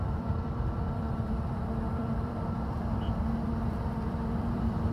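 JCB Fastrac 8330 tractor and forage harvester running steadily while harvesting maize: an even diesel rumble with a constant low hum.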